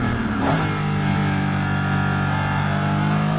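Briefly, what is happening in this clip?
Porsche 718 Cayman GT4 RS Clubsport's naturally aspirated flat-six heard from inside the cockpit.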